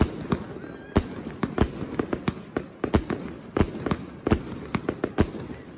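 Triplex XB4100 'Air Force One' fireworks cake firing shot after shot, with sharp, irregular bangs about two to three a second.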